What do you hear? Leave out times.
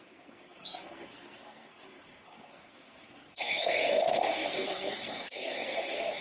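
Birds chirping outdoors.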